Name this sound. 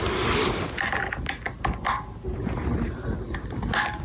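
handling noise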